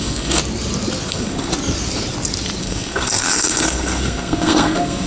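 A person eating: quiet chewing, with a short burst of crisp crunching about three and a half seconds in.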